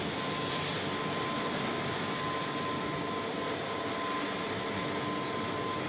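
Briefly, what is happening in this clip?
Steady machinery noise of a steel scrap-melting furnace plant.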